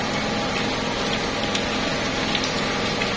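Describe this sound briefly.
Slow, steady rain falling on tree leaves: an even hiss with scattered drop ticks.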